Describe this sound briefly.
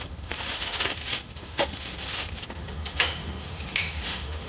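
Ceiling fan parts being handled and fitted together by hand: irregular clicks, knocks and crinkling, over a steady low hum.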